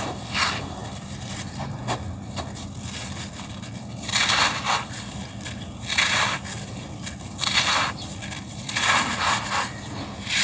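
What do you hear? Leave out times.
Lumps of dry packed sand crushed and crumbled by hand.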